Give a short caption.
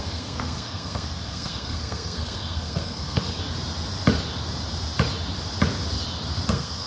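A basketball bouncing on a concrete court.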